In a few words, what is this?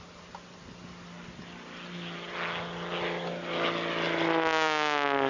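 airplane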